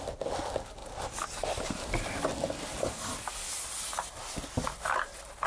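Foam packing bag rustling and crinkling as a mechanical keyboard is slid out of it, then a few key clacks from the keyboard's Outemu Brown switches near the end.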